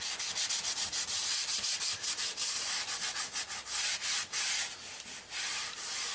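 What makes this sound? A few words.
cloth rubbing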